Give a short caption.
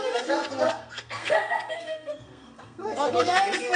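Several people laughing and chattering over one another.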